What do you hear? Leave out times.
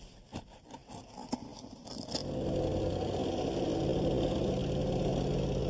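A notched wooden 2x4 screed scraping unevenly across a bed of stone dust, with small knocks.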